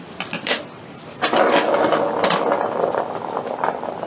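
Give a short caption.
Handling noise from a plastic protractor and two steel hex nuts.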